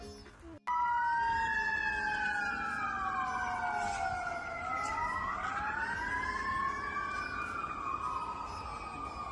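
Several sirens wailing together, each tone sliding slowly up and down out of step with the others so that the pitches cross.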